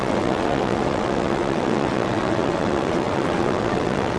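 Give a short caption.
Steady, even background roar of an underground subway station, with no distinct events.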